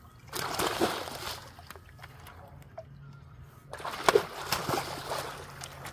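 A large hooked carp thrashing in shallow water at the bank, splashing hard in two bouts, about half a second in and again about four seconds in.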